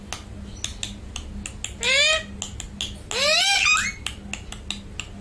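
Two loud rising squawks from a rose-ringed parakeet, about two and three and a half seconds in, the second one breaking downward at its end. Under them runs a steady series of sharp clicks, about three a second.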